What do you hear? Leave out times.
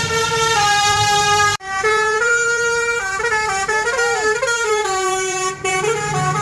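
Telolet bus horn, a multi-tone air horn sounding quick runs of stepped notes, with the bus engine running underneath.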